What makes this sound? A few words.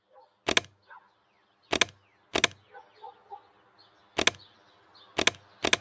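knocks, birds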